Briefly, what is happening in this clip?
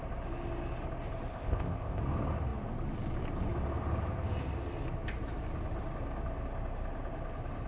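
Cabin sound of a 2005 Isuzu Erga PJ-LV234L1 city bus with a manual gearbox, its diesel engine pulling away from a stop and running on steadily.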